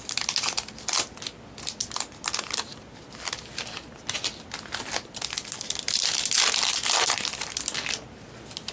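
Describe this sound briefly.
Plastic foil wrappers of 2022-23 Select basketball card packs being torn open and crinkled by hand, in a run of irregular short and longer bursts.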